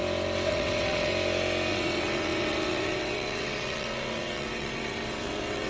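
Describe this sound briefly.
Steady machinery hum, with indistinct voices in the background.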